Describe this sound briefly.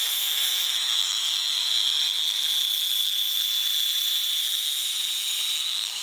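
Small electric belt sander (belt file) running steadily with a high whine, its narrow belt grinding the sharp edges off a lathe faceplate to deburr them.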